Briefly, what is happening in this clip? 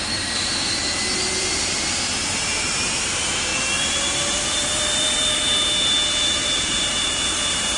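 Boeing 757-200's jet engines running at taxi power: a steady rumble under a high turbine whine.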